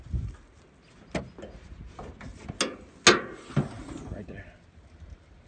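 A few sharp clicks and knocks, the loudest about three seconds in: a Nissan Armada's hood being unlatched and lifted open.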